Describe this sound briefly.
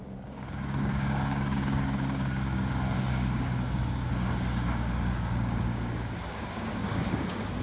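Airbus AS350 single-turbine helicopter running.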